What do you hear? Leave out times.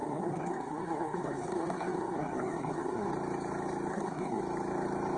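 MCA 600 portable circular sawmill cutting through a large log: its 13 hp engine runs steadily under load while the blade rips the wood. The engine note shifts a few times as the load changes.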